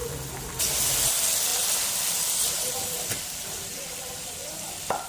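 Hot cooked octopus hissing and sizzling as it steams, a steady high hiss that starts suddenly about half a second in and slowly dies down, with a sharp click near the end.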